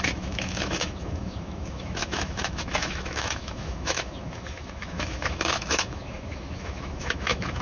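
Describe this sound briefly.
Prairie dogs gnawing on large puffed rice cakes: faint, irregular crisp crunches and snaps, sometimes in quick clusters.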